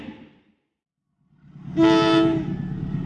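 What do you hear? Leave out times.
CC 201 diesel-electric locomotive horn giving three short blasts as the train approaches.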